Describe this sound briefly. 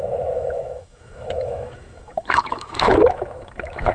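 Muffled underwater water noise heard through a waterproof camera housing.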